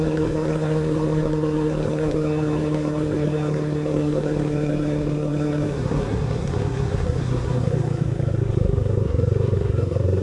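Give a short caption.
Sport motorcycle engine running at steady cruising revs while riding.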